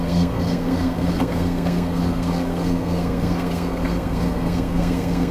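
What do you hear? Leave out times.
HP LaserJet laser printer's drive motor and gear train running after a control-panel button press.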